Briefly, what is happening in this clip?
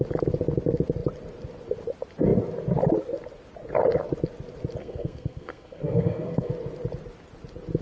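Muffled underwater rumbling and crackling picked up through a submerged action camera's waterproof housing, coming in irregular surges with quieter gaps between them; water is moving around the camera as the diver swims.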